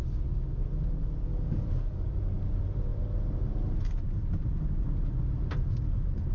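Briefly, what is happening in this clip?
In-cabin road noise of a Maruti Suzuki Ciaz driving slowly over a rough, potholed road: a steady low rumble of engine and tyres, broken by a few brief knocks and rattles as the car rides over the bumps.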